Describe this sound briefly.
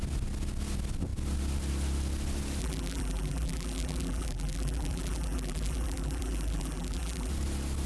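Jon boat's outboard motor running steadily at cruising speed, over a steady rush of water and wind.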